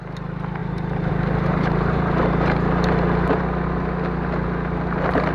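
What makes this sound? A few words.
engine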